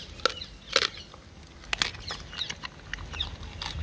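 Dog eating from a metal bowl, chewing with a series of irregular sharp crunches. A low rumble builds near the end.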